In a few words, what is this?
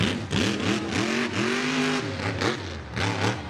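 truck engine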